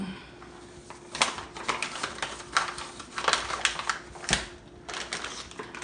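Kitchen utensils clicking and scraping irregularly against a mixing bowl and ingredient containers as dry ingredients are measured out, over a faint steady hum.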